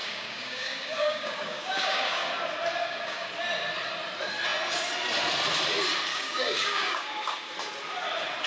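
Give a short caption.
Ice hockey rink sound: spectators talking and calling out.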